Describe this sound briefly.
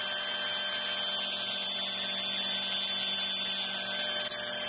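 Corded handheld rotary tool grinding the aluminium of an Airsal moped cylinder, porting it for tuning.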